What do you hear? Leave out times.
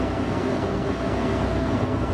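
CAF NS-07 rubber-tyred metro train running between stations, heard from inside the passenger car: a steady rumble of running noise with several faint steady tones over it.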